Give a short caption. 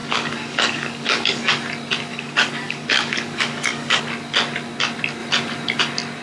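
Close-up eating sounds: a person chewing mouthfuls of instant ramen noodles, with irregular short clicks of wooden chopsticks against the pot. A faint steady hum runs underneath.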